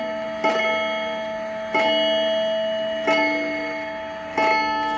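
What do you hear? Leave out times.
A Gold Cup 31-day pendulum wall clock, Japanese made, striking the hour on its gong at twelve o'clock.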